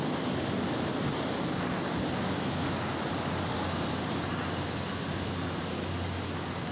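Steady rushing noise with no clear pitch, like moving air.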